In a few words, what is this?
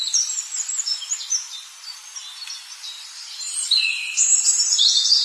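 songbird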